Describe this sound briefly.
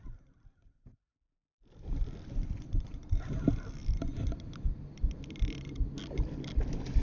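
Penn Slammer III 5500 spinning reel being cranked on a retrieve.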